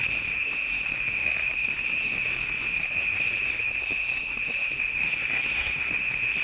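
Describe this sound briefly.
Loud, steady high-pitched howl that wavers slightly in pitch over a constant hiss, picked up by the onboard microphone of a Lama RC helicopter in flight and sent down its analog 5.8 GHz audio link; the uploader hears it as the wind howling.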